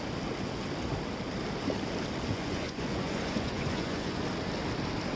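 Fast mountain river rushing over boulders in rapids: a steady rush of white water.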